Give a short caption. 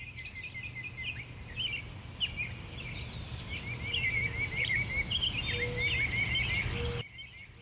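Small birds chirping and trilling in many short, quick calls over a steady low outdoor rumble.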